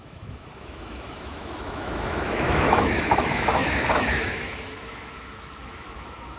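A train passing at speed: its rumble swells to a peak about two and a half to three and a half seconds in, with a few short clacks as it goes by, then fades away.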